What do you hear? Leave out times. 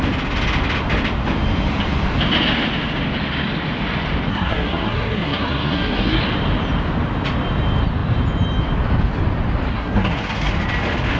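A rake of ballast hopper wagons being shunted slowly through a yard by a class 08 diesel shunter. A steady low rumble runs throughout, with wheels clicking over rail joints and a thin high squeal that comes and goes.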